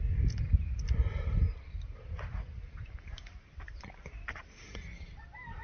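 Wind rumbling on a phone microphone, easing after about two seconds. Near the end, a faint, drawn-out call from a distant bird starts and runs on past the end.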